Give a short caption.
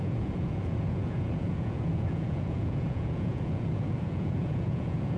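Airliner cabin noise in flight: the engines and rushing air make a steady, deep rumble, heard from inside the passenger cabin.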